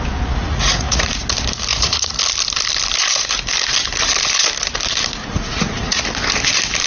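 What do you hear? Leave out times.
Foil trading-card pack wrapper being handled and torn open by hand.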